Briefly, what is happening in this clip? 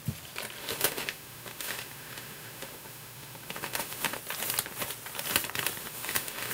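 Roma granular laundry detergent powder sprinkled onto a wet car sponge in a sudsy sink: a faint, dense crackle of grains landing.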